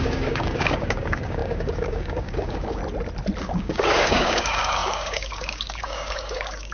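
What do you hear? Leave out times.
Water pouring and trickling, with soapy splashing, over a steady low hum.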